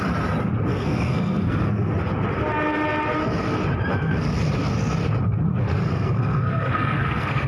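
Train running with a steady, loud rumble; its horn sounds one short blast about two and a half seconds in.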